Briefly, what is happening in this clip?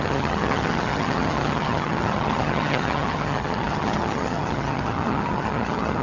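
City street traffic noise: a steady wash of passing cars.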